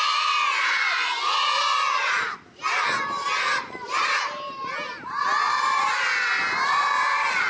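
A large group of children shouting together, many voices at once, in long phrases of a few seconds with short breaks between them.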